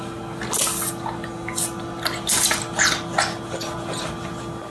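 Liposuction cannula sucking fat through the suction tubing: irregular wet slurping and gurgling bursts over a steady low hum.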